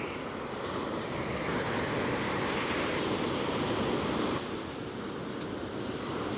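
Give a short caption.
Ocean surf breaking and washing up a sand beach: a steady rushing wash.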